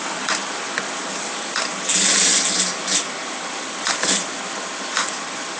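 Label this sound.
computer mouse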